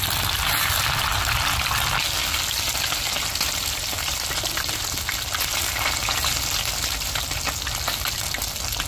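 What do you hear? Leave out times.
Masala-coated tongue sole pieces shallow-frying in hot oil in a pan.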